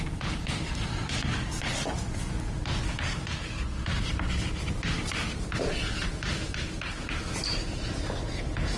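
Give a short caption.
Chalk writing on a chalkboard: irregular taps and short scratches as each letter is stroked out, over a steady low room hum.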